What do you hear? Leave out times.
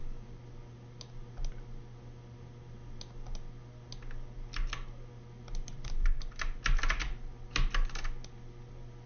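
Computer keyboard keys clicking in short, irregular clusters as the software is worked, over a steady low hum.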